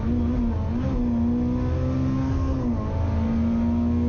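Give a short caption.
Small race car's engine heard from inside the cockpit, revving up and dropping again and again as the car accelerates, lifts and changes gear through a cone slalom.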